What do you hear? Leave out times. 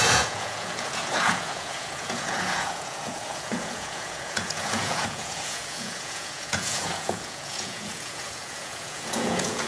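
Pasta being stirred and turned in a non-stick pan with a slotted spatula, with scraping and scattered knocks of the spatula against the pan over a faint steady sizzle.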